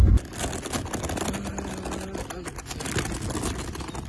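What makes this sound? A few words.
car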